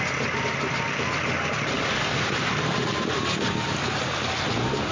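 Outboard motor of a dugout canoe running steadily under way, with water rushing along the hull and wind buffeting the microphone; the sound changes abruptly about two seconds in.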